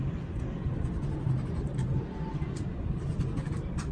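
Knife slicing raw beef on a wooden cutting board: faint, scattered scraping strokes and light taps of the blade on the board, over a low steady hum.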